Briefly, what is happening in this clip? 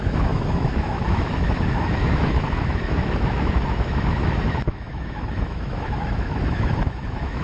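Wind rushing over the microphone of a hood-mounted GoPro on a vehicle driving across a dry lakebed, with engine and tyre noise underneath.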